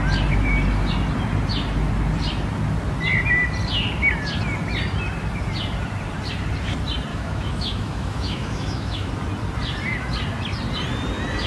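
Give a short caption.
Small birds chirping faintly, a scatter of short chirps and quick rising and falling whistles in clusters, over a faint low hum.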